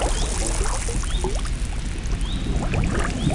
Neuville-sur-Seine, France - Bubbles
When ther's no flow, the Seine river is very muddy. It's sludgy ! It's slimy ! While I'm walking into this mud, enormous bubble emanate in a curious ascent. It smells very bad, it's probably methane and hydrogen sulfide.
1 August, 16:20